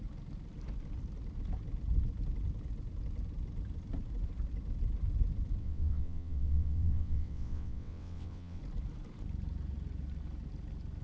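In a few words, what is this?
wind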